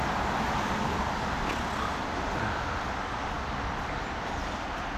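Steady road traffic noise from cars on a busy street, an even rush with no single standout event.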